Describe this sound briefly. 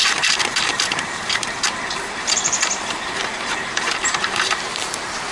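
Ratchet wrench clicking in short quick runs as the bolts on top of a grinder pump cover are loosened.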